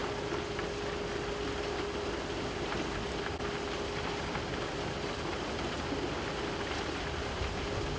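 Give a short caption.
Recycled-aggregate plant machinery running steadily, including a stacker conveyor's geared electric drive, with fine sand and stone pouring off the belt head. A steady mid-pitched hum over a constant rumble and hiss, with no breaks or distinct knocks.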